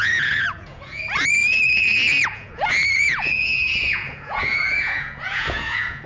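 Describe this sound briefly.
Girls screaming in a string of high-pitched, playful shrieks, about seven of them.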